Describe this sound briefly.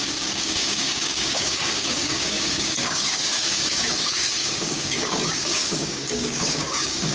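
Metal spatula stirring and scraping thinned soya chunk gravy around a kadai, with wet sloshing and irregular strokes against the pan.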